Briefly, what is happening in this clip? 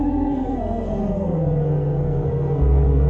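FPV quadcopter's brushless T-Motor F60 Pro motors spinning three-blade Gemfan 5152 props.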